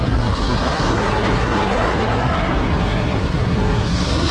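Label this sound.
ocean waves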